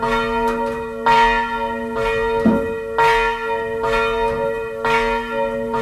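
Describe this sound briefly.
Church bell swung by hand on a rope, its clapper striking evenly in a steady beat, strike after strike over the bell's sustained ringing hum. The even rhythm shows the bell is swinging fully and the ringer is holding the beat.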